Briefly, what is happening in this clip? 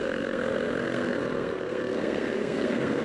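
Small single-cylinder motorcycle engine running steadily while riding, heard from the rider's helmet, with wind noise.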